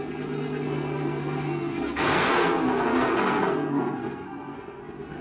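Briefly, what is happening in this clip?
Chrysler 300S's 5.7-litre Hemi V8 with its catalytic converters gutted, heard at the exhaust tips on a cold start.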